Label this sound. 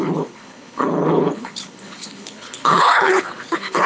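dog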